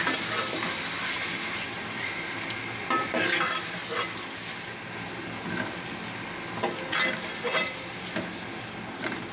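Raw chicken pieces sizzling in hot oil in a metal pot as a slotted metal spoon stirs and turns them. The spoon scrapes and clinks against the pot, loudest just after the start, around three seconds in and around seven seconds in, over a steady frying hiss.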